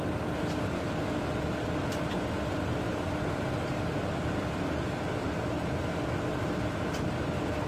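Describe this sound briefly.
Chevy Cruze running, heard inside the cabin as a steady mechanical hum of engine and ventilation fan.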